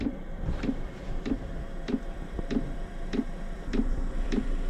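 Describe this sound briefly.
Diesel air heater starting up.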